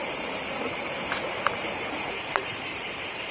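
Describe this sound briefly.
Cicadas buzzing steadily and high-pitched.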